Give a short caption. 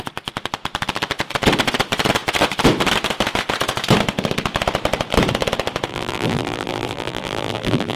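Ground fireworks: firecrackers going off in a dense, rapid crackle.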